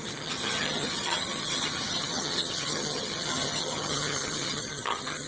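Steak and shrimp sizzling on a hot teppanyaki griddle, a steady frying hiss. A sharp clink sounds near the end, with a fainter one about half a second in.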